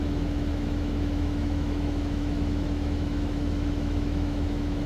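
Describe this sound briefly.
2008 New Flyer C40LFR transit bus heard from inside the passenger cabin: a steady engine and drivetrain drone with a constant hum, unchanging in pitch and level.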